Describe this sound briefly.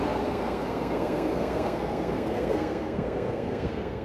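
A São Paulo Metro train pulling out of the platform and speeding up past it. The rumble of its wheels on the rails grows steadily louder.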